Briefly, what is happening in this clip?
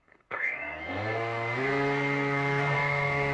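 Electric motor and pusher propeller of a Bixler v1.1 model plane, heard close from the onboard camera.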